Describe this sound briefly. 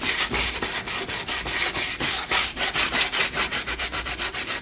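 Hand sanding the painted steel shell of an M17 helmet with a sanding pad on the wet surface.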